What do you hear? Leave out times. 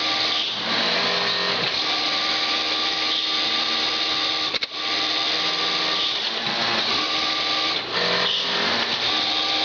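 Flatbed interlock sewing machine running at high speed in long bursts.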